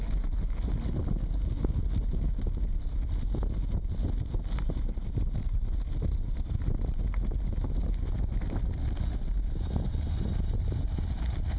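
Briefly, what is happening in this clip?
Mountain bike rolling fast down a dirt trail, heard from a camera mounted on the bike: a steady rumble of wind and tyres with constant knocks and rattles as the bike is shaken over bumps.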